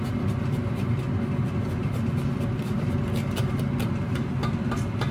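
A block of Parmesan being rubbed on a handheld rasp grater: light, quick scratching strokes, several a second, over a steady low background hum.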